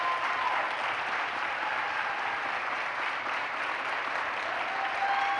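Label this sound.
applause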